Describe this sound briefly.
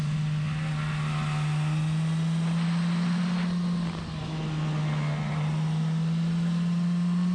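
Suzuki GSX-R1000 K7's inline-four engine heard from on board under way, its revs rising and falling slowly.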